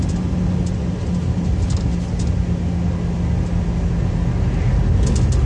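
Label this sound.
truck engine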